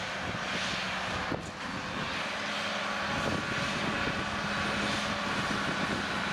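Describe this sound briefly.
John Deere 450C LC excavator's diesel engine working steadily under hydraulic load as it dumps and digs.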